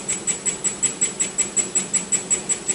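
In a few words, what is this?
3D pen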